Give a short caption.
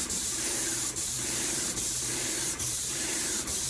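Airless paint sprayer gun spraying primer onto bare OSB, a steady high hiss of atomised paint.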